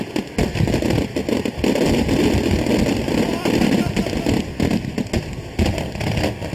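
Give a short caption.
Fireworks display.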